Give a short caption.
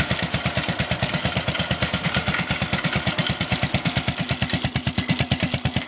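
The 12 hp Tecumseh engine on a 1974 Sears Suburban ST16 garden tractor cold starting after two weeks of sitting.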